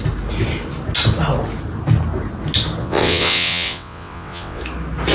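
A person eating fish curry and rice: faint mouth and food noises with several hissing breaths, the longest lasting just under a second past the middle, and a few light clicks.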